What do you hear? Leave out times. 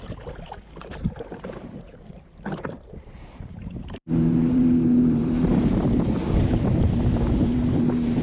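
Wind on the microphone and gusty water noise.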